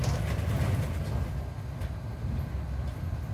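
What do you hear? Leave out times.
Inside a Mercedes-Benz Citaro C2 G articulated bus on the move: steady low engine and road rumble, with a faint steady whine and scattered rattles and clatters from the body.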